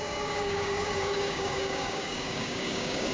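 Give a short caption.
A level-crossing warning bell rings steadily as a freight train comes near.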